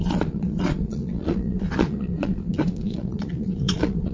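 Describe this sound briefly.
Someone chewing crisp deep-fried bitter gourd (ampalaya) chips.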